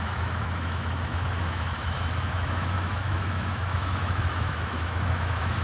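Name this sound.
tractor engine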